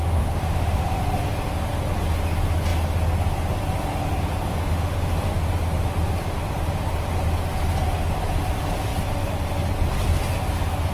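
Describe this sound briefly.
Scania CN94UB OmniCity bus heard from inside the saloon while under way: its nine-litre five-cylinder diesel gives a steady deep drone, with a fainter whine above it, road noise and interior rattles.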